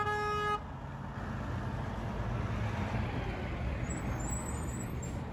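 Garbage truck horn sounding one steady blast that cuts off about half a second in, followed by the truck's engine running as it drives past close by.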